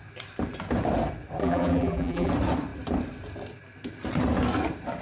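Metal ladle stirring thick kadi with pakoras in a steel pot: irregular scrapes and knocks of the ladle against the pot, with soft sloshing of the curry.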